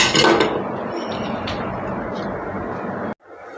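A metal screwdriver clinks against a glass tabletop at the start. Low, steady room noise follows and cuts off suddenly near the end.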